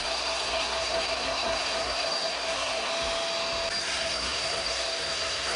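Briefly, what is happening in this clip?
Lifelong Amaze Pro bagged canister vacuum cleaner running at full suction: a steady rush of air with a high motor whine.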